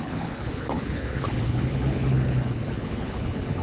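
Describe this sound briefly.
A car driving along the road close by.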